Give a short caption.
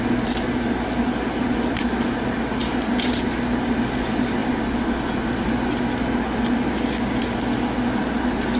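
Plastic parts of a 52Toys BeastBox BB-38 Gunpowder transforming figure clicking and rattling as they are handled and folded.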